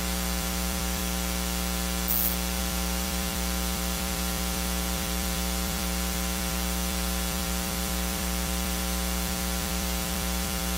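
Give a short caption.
Steady electrical mains hum: a low buzz with a stack of overtones over a faint hiss, unchanging throughout.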